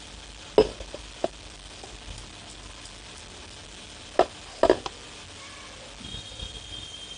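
A few sharp knocks on a hard board: one about half a second in, and two close together just before four and a half seconds in, with a faint high steady tone near the end.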